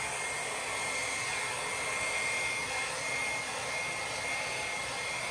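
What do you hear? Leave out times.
Hand-held hair dryer running steadily, blowing across wet acrylic paint on a canvas, with a steady high whine over its rushing air.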